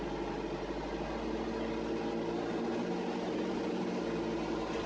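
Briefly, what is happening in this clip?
Dennis Dart SLF bus engine running hard under load, heard from inside the passenger saloon: a loud, steady drone through a blown exhaust.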